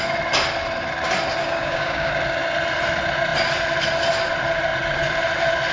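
Remote-control car's electric motor and gears running steadily with a constant whine, and scattered clicks and crackle from its tyres rolling over concrete strewn with bits of feed.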